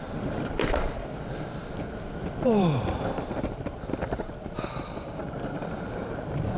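Longboard wheels rolling over pavement with a steady rumble. There are two sharp knocks close together about half a second in. A falling-pitched sound comes about two and a half seconds in, and a fainter one near the end.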